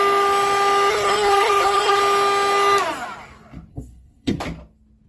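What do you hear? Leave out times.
Handheld heat gun switched on and blown over freshly poured epoxy resin coasters: a few knocks of handling.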